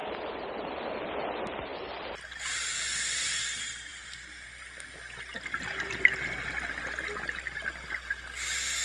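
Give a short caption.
Moving water, trickling and gurgling.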